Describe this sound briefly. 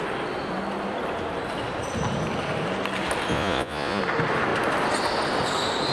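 Table tennis ball clicking off the bats and bouncing on the table in a series of sharp taps, over a steady murmur of voices in a large hall.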